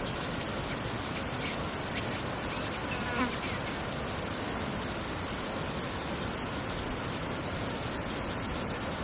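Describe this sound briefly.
Steady, high-pitched chorus of insects.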